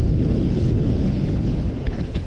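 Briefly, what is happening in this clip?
Wind buffeting the microphone, a dense low rumble without tone.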